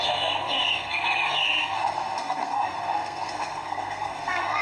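Water splashing and churning as a dense crowd of fish thrashes at the surface, under people's voices.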